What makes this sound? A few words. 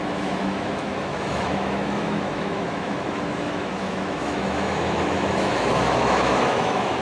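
mobile crane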